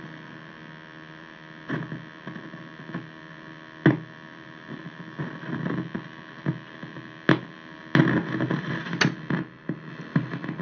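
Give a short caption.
1966 Philco valve television set humming through its speaker, with sharp clicks as its front-panel knobs are turned.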